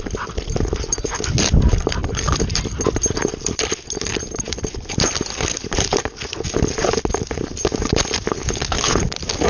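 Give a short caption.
A dog running through dry grass and mud, heard from a GoPro strapped to its chest: a steady stream of paw footfalls and body jolts knocking the camera, with grass brushing past the lens.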